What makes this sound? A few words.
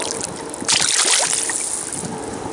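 river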